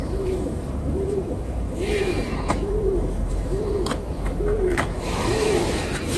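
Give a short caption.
A pigeon cooing over and over.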